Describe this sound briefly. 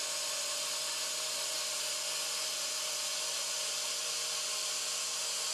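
The high-speed spindle motor of a small homebrew CNC milling machine, running with a steady high-pitched whine and hiss as its cutter mills a metal plate.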